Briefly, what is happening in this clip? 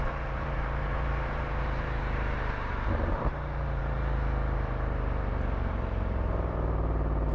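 A motor vehicle's engine running under way, heard from on board. Its pitch climbs and falls with speed, and it breaks off briefly several times with a drop in pitch at each gear change.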